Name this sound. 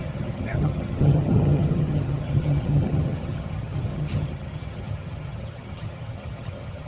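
thunder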